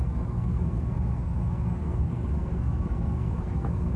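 Steady low background rumble of room noise, with no distinct events.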